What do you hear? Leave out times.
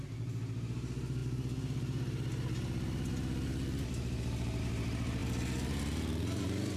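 Honda CBR600 inline-four motorcycle engine in a home-built reverse trike, running and revving up and down repeatedly as the trike is driven.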